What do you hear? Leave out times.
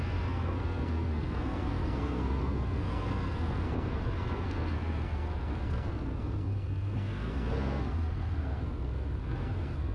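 Can-Am ATV engine running steadily under way, a continuous low drone.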